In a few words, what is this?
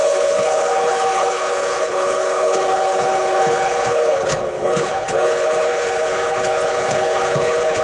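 steam train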